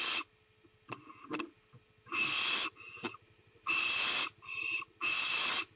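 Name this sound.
owl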